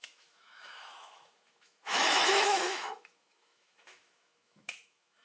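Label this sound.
blowing breath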